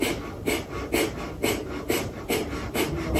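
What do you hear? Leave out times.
A woman's breath of fire.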